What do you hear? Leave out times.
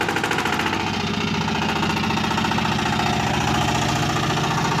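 VST Shakti 165DI 16 hp power tiller's single-cylinder diesel engine running steadily just after starting.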